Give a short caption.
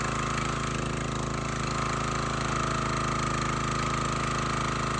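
Gas engine of a Black Diamond log splitter starting.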